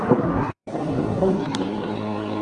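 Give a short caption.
Road traffic passing.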